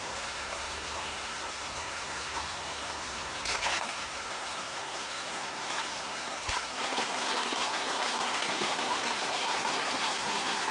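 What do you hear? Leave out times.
Steady running water from a small homemade pulser pump, its supply flowing at about 30 litres a minute through a 40 mm waste pipe, with a few brief splashes.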